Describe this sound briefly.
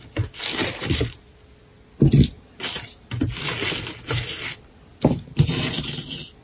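A small plastic bag crinkling and rustling in bursts as costume jewelry is pulled out of it, with a few sharp knocks of metal pieces being set down on the tabletop.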